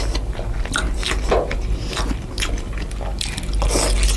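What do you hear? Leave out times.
Close-miked eating sounds of a person eating chicken curry and rice by hand: chewing, biting and crunching, with many short wet clicks and a few louder bites.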